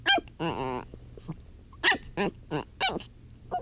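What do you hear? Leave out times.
Pomeranian puppy yapping in play.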